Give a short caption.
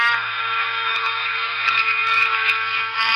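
A 2002 Ski-Doo MXZ-X snowmobile's two-stroke engine running at high revs while the sled skims across open water.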